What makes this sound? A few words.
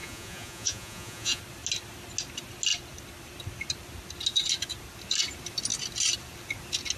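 clicks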